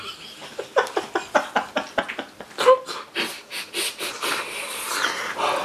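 A person's quick, breathy huffs in a rapid run, with a brief voiced sound about three seconds in.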